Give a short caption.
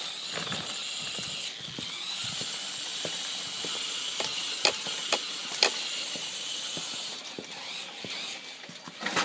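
Homemade 1:10 scale RC rock crawler's electric motor and gears whining as it drives.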